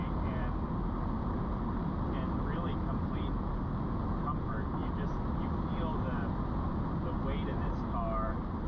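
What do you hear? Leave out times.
Steady cabin noise of a 1988 Mercedes-Benz 560SL cruising: tyre, road and wind noise over the low rumble of its V8.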